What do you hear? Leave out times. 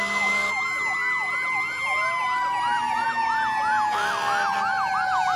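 Sirens of several parading fire trucks sounding at once.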